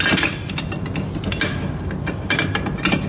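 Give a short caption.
Irregular metallic clicks and clinks as a metal bracket is worked into place between a DQ500 gearbox's transfer case and a 4G63 engine block and its bolts are started by hand.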